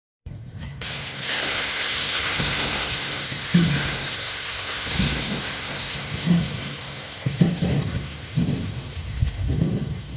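Hot mustard-oil tadka with cumin, asafoetida, whole red chillies and mustard seeds sizzling as more spice goes into it. The sizzle starts loud about half a second in and slowly dies down, with a soft low thud about once a second.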